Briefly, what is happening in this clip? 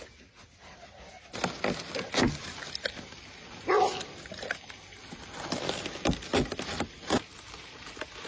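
A lioness gnawing and tugging on wood and a stick: irregular knocks, scrapes and clicks.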